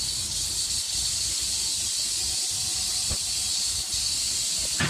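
Steady high-pitched hiss that starts and stops abruptly, with a light knock about three seconds in and a louder knock near the end.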